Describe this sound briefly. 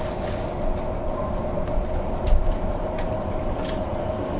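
Inside a JR West 287 series electric limited express pulling away.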